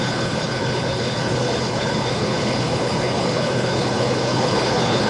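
Boeing 727-200 freighter's Pratt & Whitney JT8D engines running at a distance: a steady hum and whine with a constant high tone.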